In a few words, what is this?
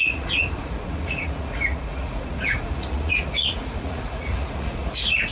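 budgie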